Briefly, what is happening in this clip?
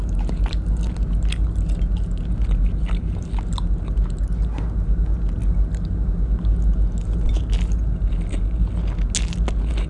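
Close-miked chewing of beef stewed in coconut milk, eaten by hand, with many short mouth clicks throughout, over a steady low rumble.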